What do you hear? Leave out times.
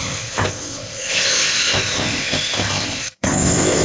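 A motor running steadily with short high whines that rise and fall.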